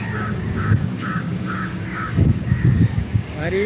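A bird calling in a run of about six short, evenly spaced calls, about two a second, which stop about halfway through. Low thumps sound underneath.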